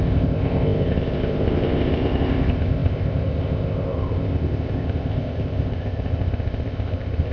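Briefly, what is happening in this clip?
Yamaha Grizzly 350 ATV's single-cylinder engine running steadily while ridden.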